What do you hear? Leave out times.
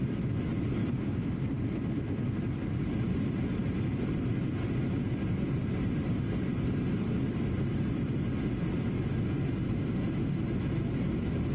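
Steady in-flight cabin noise of a Boeing 737-800: an even low rumble of airflow and its CFM56-7B turbofan engines, with faint steady whining tones above it.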